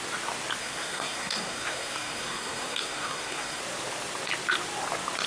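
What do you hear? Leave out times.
Close-miked chewing and mouth noises of a person eating rice and curry by hand: irregular wet smacks with scattered sharp clicks.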